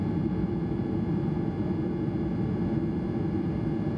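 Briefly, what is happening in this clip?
Cabin noise of a Boeing 737-800's jet engines running at low, steady thrust while the airliner taxis: a steady rumble with a fixed whine on top, not yet spooling up for the takeoff roll.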